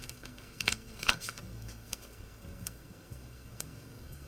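Paper sticker sheet being handled as planner stickers are peeled off: a few light, sharp clicks and crackles, loudest around one and a half seconds in.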